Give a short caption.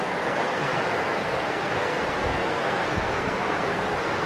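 A river rushing steadily: a constant, even wash of moving water.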